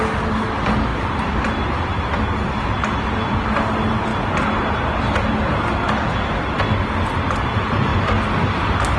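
Subway-station escalator running: a steady low mechanical rumble with frequent light clicks.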